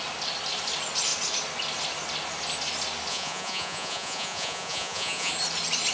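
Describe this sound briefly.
Outdoor garden ambience: small birds chirping and twittering over a steady low hum, with a couple of sharp clicks.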